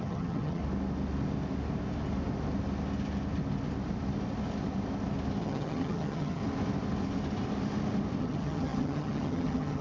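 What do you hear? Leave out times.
Pesa Link DB class 633 diesel multiple unit running steadily, heard from on board: a constant low drone of the diesel engine and the running gear.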